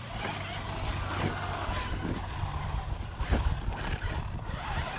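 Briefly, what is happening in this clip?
Losi Super Baja Rey large-scale electric RC truck driving, its brushless motor and tyres surging and easing off as it is throttled, with a few sharp knocks.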